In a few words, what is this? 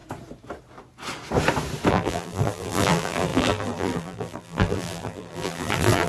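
paper bag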